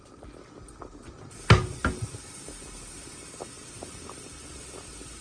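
Two sharp knocks about one and a half seconds in, a hard object set down or struck, then a steady low hiss with a few faint ticks.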